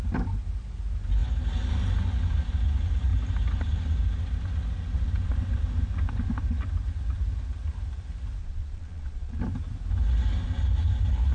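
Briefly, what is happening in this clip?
1991 Isuzu Trooper driving on a dirt two-track, heard from inside the cab: a steady low rumble of engine and tyres, with a few sharp knocks and rattles.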